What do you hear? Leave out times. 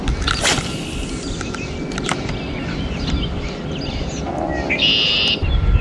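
Songbirds chirping and calling.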